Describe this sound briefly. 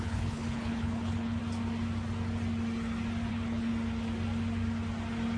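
Steady hum of idling vehicle engines with faint voices in the background.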